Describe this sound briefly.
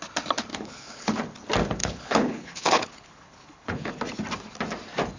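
Irregular plastic clicks and knocks as the tool-free side-cover knob of a Zombi corded electric chainsaw is turned and handled by hand; the saw's motor is not running.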